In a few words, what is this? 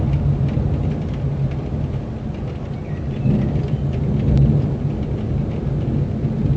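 thunder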